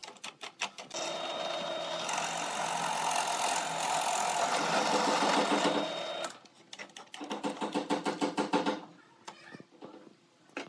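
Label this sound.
drill press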